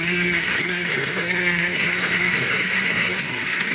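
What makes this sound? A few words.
immersion blender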